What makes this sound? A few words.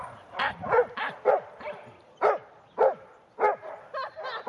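dog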